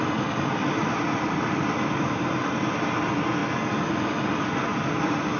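Portable LPG gas burner running under a wok, its flame giving a steady hiss and rumble.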